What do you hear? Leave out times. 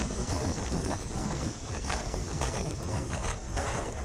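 Heavy wind noise on a motorcycle rider's camera microphone at freeway speed, loud and gusty even though the bike has a windshield.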